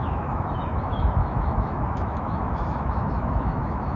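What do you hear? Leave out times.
Wind buffeting the microphone outdoors, a steady rushing rumble that swells and eases.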